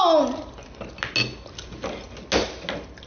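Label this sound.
child voice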